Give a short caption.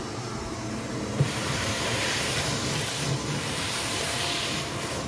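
Hoover vacuum cleaner running as it picks up a test mess, its hissing rush swelling and dipping as it moves.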